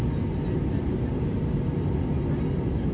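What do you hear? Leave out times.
Steady cabin noise of an Airbus A320-family jet airliner on approach, heard from a seat beside the wing: a low rumble of the engines and rushing air, with a faint steady hum running through it.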